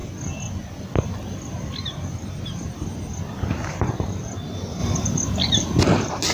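Rural outdoor ambience: a steady high insect drone with a few faint short bird-like chirps, broken by three sharp clicks spaced a few seconds apart. A louder, noisy rustle starts near the end.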